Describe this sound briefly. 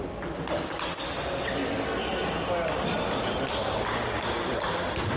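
Table tennis balls clicking off paddles and tables in a large, echoing sports hall, with many scattered clicks from this and nearby tables, over a murmur of background voices.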